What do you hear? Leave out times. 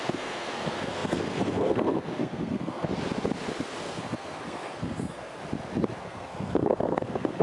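Strong wind gusting over the microphone, with Atlantic surf breaking in the background.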